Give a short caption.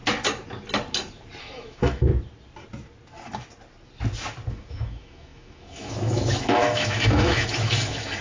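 A few knocks and clatters as a plastic cutting board is handled.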